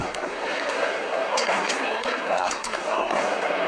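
Echoing ambience of a large indoor sports hall: background voices over a steady din, with scattered sharp knocks and thuds.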